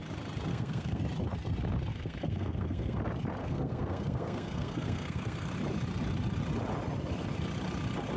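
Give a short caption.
Motorcycle on the move along a road: its engine running steadily under heavy wind rush on the microphone, a loud continuous roar with no breaks.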